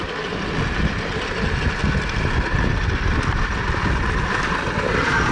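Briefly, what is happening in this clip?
2023 KTM Freeride E-XC electric dirt bike ridden over a bumpy dirt trail: a steady rumble and rattle of chassis, chain and tyres over rough ground, with many small knocks.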